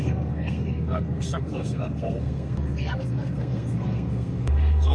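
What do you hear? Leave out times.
LS1 V8 of a swapped BMW E36, heard from inside the cabin, running at low revs with a steady deep drone.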